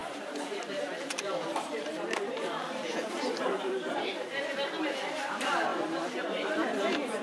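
Many people talking at once in a crowded room: a steady hubbub of overlapping conversation with no single voice standing out.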